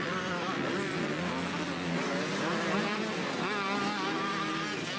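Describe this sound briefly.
Motocross bikes' engines revving hard, several at once, their pitch rising and falling with the throttle as they ride the dirt track.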